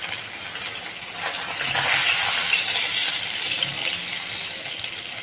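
Coconut oil sizzling in a frying pan as masala-coated king mackerel is lifted out with a spatula, the spatula moving through the spiced oil. The sizzle is steady and swells a little about one and a half seconds in.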